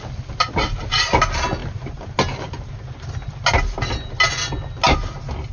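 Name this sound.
spatula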